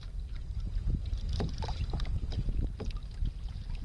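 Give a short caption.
Wind buffeting the microphone in a steady low rumble, with choppy sea water slapping and splashing against the hull of a kayak in a stream of short, irregular splashes.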